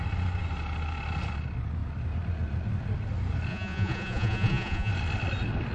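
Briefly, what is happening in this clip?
Street traffic noise with a steady low rumble of vehicle engines. Higher tones rise above it a few times.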